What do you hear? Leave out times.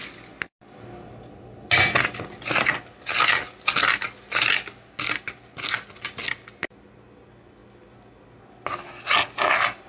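A metal utensil stirring a stiff flour, water and chocolate-syrup batter in a stainless steel pot.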